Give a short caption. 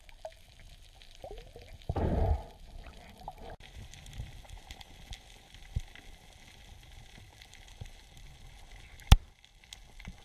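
Underwater sound picked up by a diver's camera: a steady crackling hiss full of small clicks, broken by a few sharp knocks and low thumps.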